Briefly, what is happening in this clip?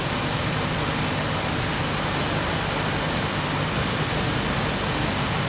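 Steady hiss with a low hum.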